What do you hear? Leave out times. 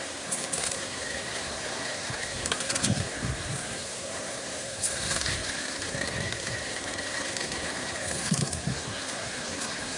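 Bicycle drivetrain cranked by hand on a six-speed rear wheel: the chain runs steadily over the sprockets with a whirring rattle, broken by sharp clicks and knocks as gears are shifted.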